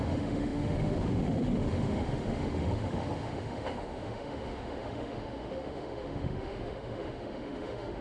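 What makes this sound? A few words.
freight train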